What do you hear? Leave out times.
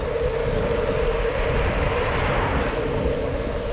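Wind rumble and road noise from riding a Brompton folding bicycle through city traffic, with a steady hum and a few brief clicks and rattles.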